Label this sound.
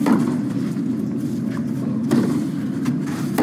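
tennis ball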